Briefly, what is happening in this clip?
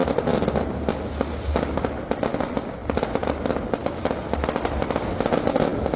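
Aerial fireworks going off in rapid succession: a dense, continuous crackle of bursts and reports.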